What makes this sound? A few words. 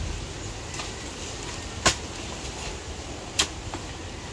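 chopping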